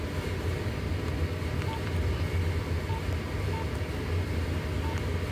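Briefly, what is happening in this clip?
Nokia mobile phone keypad beeping as menu keys are pressed: short single-pitch beeps, about six of them at uneven intervals, over a low steady hum.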